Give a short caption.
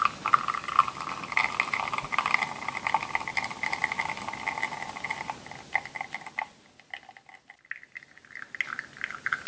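Espresso flowing from a bottomless portafilter on a La Marzocco Linea Mini into a cup: a steady crackling, trickling stream with a faint hum.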